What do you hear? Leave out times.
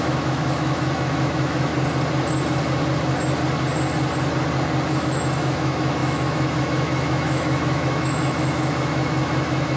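Horizontal band saw running with a steady low hum and a fast even pulsing.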